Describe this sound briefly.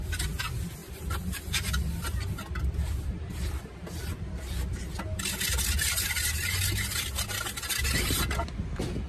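Metal trowel scraping and rubbing across cement in a tile mould: many short strokes.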